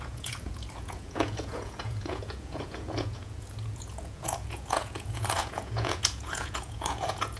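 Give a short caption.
Close-miked chewing and crunching of a rice meal eaten by hand.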